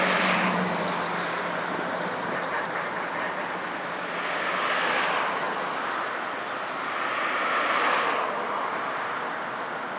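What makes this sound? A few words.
jet airliner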